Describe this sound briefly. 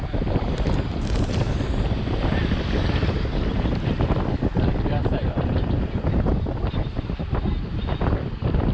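Car driving on a road with a steady, loud low rumble of road noise and wind buffeting the microphone.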